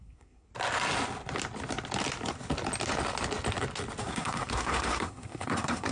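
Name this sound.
crinkling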